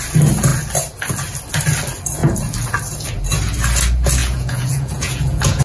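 A hand rubbing seasoning into raw pork belly in a rice cooker's inner pot: rubbing and squishing of meat with a few knocks as the pot is held and shifted on the counter. The sound stops suddenly a little before the end.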